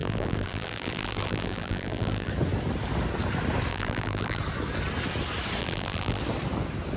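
Sea surf washing onto a beach, with wind buffeting the microphone in a steady low rumble.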